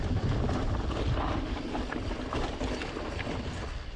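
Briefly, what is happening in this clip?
Wind rushing over the microphone of a mountain bike being ridden on a rough trail. A heavy, steady rumble with tyre noise and scattered clicks and rattles from the bike.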